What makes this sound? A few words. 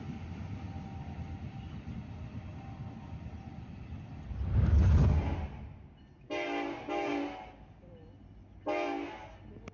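freight train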